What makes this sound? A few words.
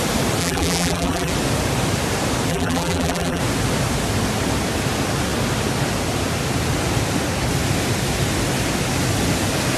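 waterfall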